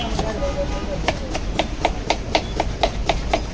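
Small kitchen knife slicing a red onion against a cutting board: quick, even chopping strokes, about four a second, that grow steady and louder about a second in.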